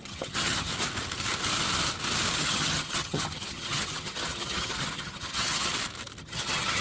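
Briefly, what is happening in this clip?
Clear plastic food bag crinkling and crackling as hands handle it with chicken pieces and vegetables inside, with a steady rustle broken by sharp crackles all the way through.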